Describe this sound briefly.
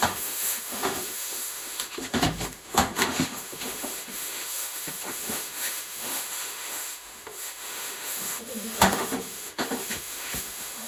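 Cloth rag wiped over a vintage VW Beetle's steel decklid, with irregular light knocks and clicks of hands and cloth against the sheet metal, a few of them sharper.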